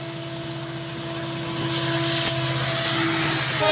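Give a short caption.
Twin WDG-4 (EMD GT46MAC) diesel locomotives sound their horn in two blasts.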